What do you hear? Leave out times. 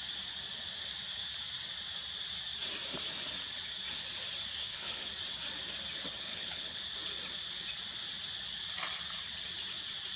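Steady, high-pitched drone of insects.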